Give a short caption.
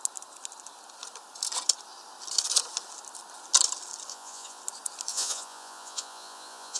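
Small birds feeding at a seed feeder.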